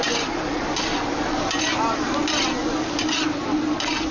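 A metal spatula stirs and scrapes cassava (mogo) chips with onion and capsicum around a large iron wok as they stir-fry in sizzling oil. There is a scrape about every three-quarters of a second over steady sizzling and a low hum.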